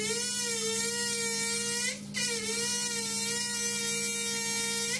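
Handheld bidet sprayer spraying water and giving off a loud, wavering whistle. It breaks off briefly about two and five seconds in, then starts again.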